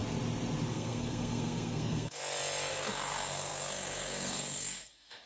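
Power tools running loud during masonry work: one machine runs until it cuts off suddenly about two seconds in, then a second machine with a steady whine runs until about four and a half seconds in. Then it is much quieter, with a few light knocks.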